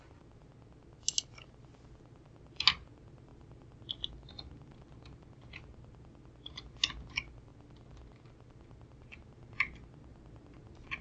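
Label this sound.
computer keyboard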